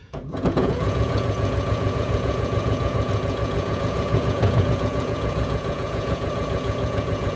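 Domestic sewing machine running at a steady speed, stitching a seam through pieced quilting cotton, with a steady whine. It starts about half a second in, and there is one sharp click near the middle.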